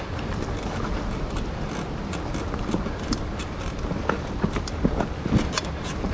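Scott Genius 950 mountain bike riding over a dirt trail: tyres running on dirt and loose stones, with scattered clicks and rattles from the chain and frame, more of them in the second half, over a steady low rumble.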